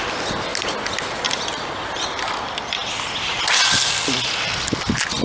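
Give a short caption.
Handling of a spinning rod and reel.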